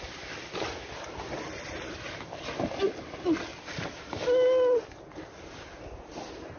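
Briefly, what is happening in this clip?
A child's voice.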